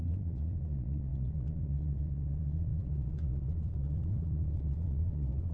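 Four-wheel-drive truck's engine running steadily at low speed, a low, even drone heard from inside the cab, with a few faint ticks over it.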